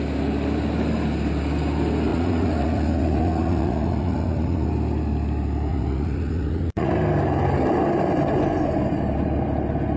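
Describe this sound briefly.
Four-wheel-drive engines running hard on rough dirt tracks, loud and steady.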